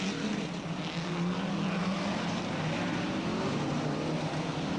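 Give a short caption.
Several autocross race car engines running at high revs, their pitches rising and falling over one another as they accelerate and shift.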